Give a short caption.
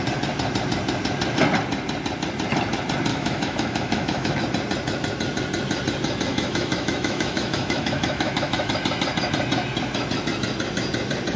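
Diesel engine of a Cat 320D tracked excavator running steadily with a rapid pulsing beat while it works.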